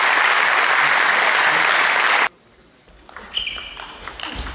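Audience applause in a sports hall that cuts off abruptly about two and a half seconds in. It gives way to the quieter sounds of a table tennis rally: sharp ball knocks and short squeaks of players' shoes on the court floor.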